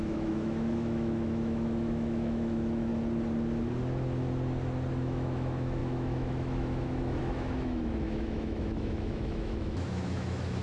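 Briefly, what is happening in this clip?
Sea-Doo GTX 170 jet ski's three-cylinder Rotax engine running under way at cruising speed over water noise. Its steady hum steps up and down in pitch several times as the throttle changes.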